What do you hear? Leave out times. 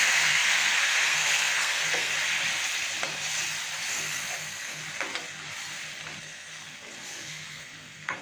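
Hot fried masala in a steel pan sizzling after water has been added.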